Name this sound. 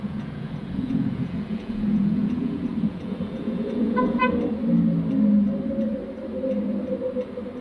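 car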